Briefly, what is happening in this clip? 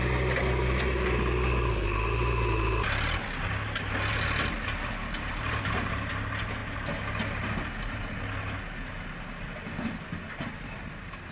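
Diesel engines of a JCB 3DX backhoe loader and a farm tractor running, the engine speed rising and falling several times as the machines work.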